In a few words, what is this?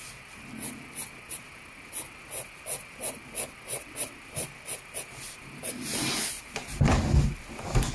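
pencil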